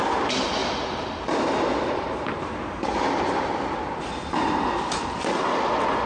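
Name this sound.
tennis ball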